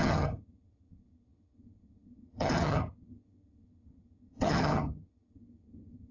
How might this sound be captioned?
Office chair lever on adjustable chair
Chair, Lever, Office